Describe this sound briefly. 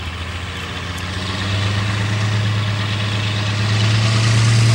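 Class 52 'Western' diesel-hydraulic locomotive D1062 working under power, its twin Maybach diesel engines giving a deep, steady note.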